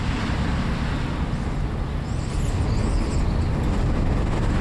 Moscow, Shipilovskyi pr. - Windy night at bus stop